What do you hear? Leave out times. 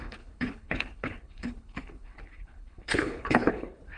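Metal striking metal during rail-welding track work.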